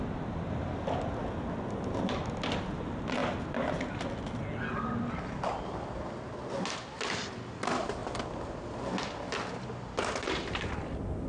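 Skateboard clacks and knocks on stone: a string of sharp hits from the board's tail, wheels and deck striking the ledge and steps, including the board clattering away on the stone stairs in a bail. The loudest knocks come about two-thirds of the way through and near the end.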